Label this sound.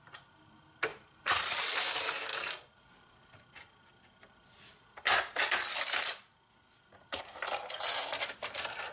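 toy car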